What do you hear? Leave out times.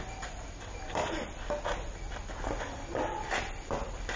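Badminton rally: rackets strike the shuttlecock with sharp cracks.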